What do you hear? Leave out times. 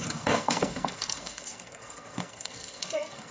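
Pet rats scrabbling on a wooden floor, with light pattering and small clicks throughout.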